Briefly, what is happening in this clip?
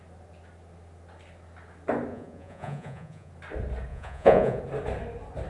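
Irregular knocks and clatter.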